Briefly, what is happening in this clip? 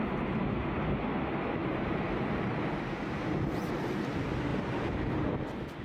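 Airbus A380 jet engines roaring as the airliner passes low overhead during a go-around.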